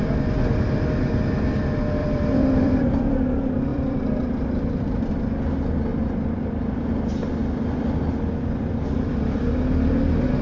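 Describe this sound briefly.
Scania DC9 five-cylinder diesel engine of a Scania K280UD double-decker bus, heard from inside the passenger cabin, pulling under full throttle on an uphill climb.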